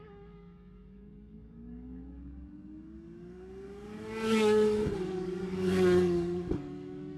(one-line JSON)
{"title": "Scarborough, UK - motorcycle road racing 2017 ... 1000cc ...", "date": "2017-04-22 10:15:00", "description": "1000cc practice ... even numbers ... Bob Smith Spring Cup ... Olivers Mount ... Scarborough ... open lavalier mics clipped to sandwich box ...", "latitude": "54.27", "longitude": "-0.41", "altitude": "147", "timezone": "Europe/London"}